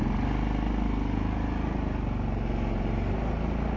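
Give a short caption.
Freshly rebuilt Kawasaki Brute Force 750 ATV's V-twin engine running under way.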